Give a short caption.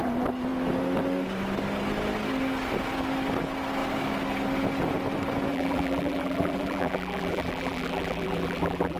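Mitsubishi Lancer Evolution IX's turbocharged four-cylinder engine heard from inside the cabin at track pace, its pitch climbing and dropping back several times through the gears and corners.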